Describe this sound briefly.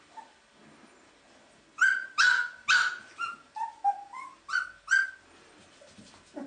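Young Drentsche Patrijshond puppies giving short, high-pitched yips and squeaky little barks.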